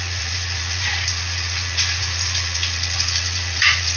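Breaded zucchini slices frying in bacon grease in a skillet: a steady sizzle with small crackles over a low hum, and one sharp clack of a utensil against the pan near the end.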